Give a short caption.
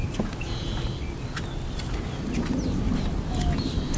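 Wind rumbling on the microphone, with scattered short bird calls and chirps and light footsteps on a wooden boardwalk.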